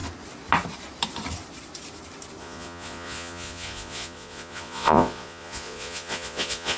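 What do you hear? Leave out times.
Talc being brushed into a silicone lure mould.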